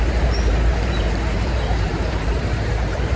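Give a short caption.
Shallow creek water rushing steadily over a rocky riffle.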